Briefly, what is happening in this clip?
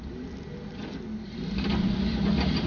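Ford F-150 pickup engine revving in repeated surges, its pitch rising and falling as the truck is drifted on snow over ice.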